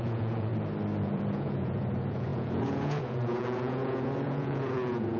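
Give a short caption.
Engines of Can-Am side-by-side race UTVs running hard, their pitch shifting up and down as they accelerate and back off.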